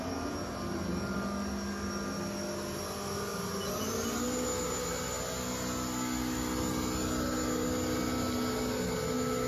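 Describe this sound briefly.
Haas GR-712 CNC gantry router's spindle running.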